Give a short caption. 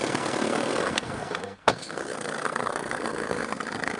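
Skateboard wheels rolling hard over brick and concrete paving, with sharp clacks of the board popping and landing now and then. The rolling drops out suddenly a few times and starts again.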